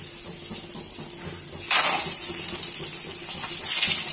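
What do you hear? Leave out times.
Butter sizzling with a steady hiss in a hot iron kadai.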